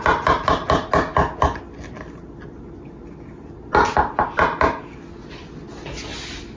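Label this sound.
knife cutting crust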